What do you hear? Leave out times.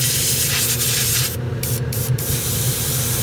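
Airbrush spraying paint in long hisses, broken by about half a dozen brief pauses where the trigger is let off, over a steady low hum.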